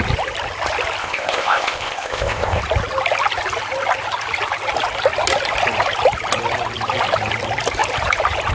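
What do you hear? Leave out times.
Shallow stream running over a stony bed: a steady trickling, splashing water sound.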